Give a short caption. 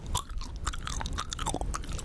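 Gum chewed right at the microphone: a steady run of quick, irregular mouth clicks and smacks. Makeup tools, a brush and a powder compact, are handled close by.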